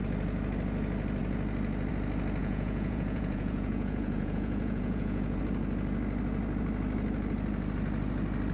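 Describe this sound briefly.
Four-cylinder diesel engine running steadily at idle with its valve cover off and the rocker gear exposed.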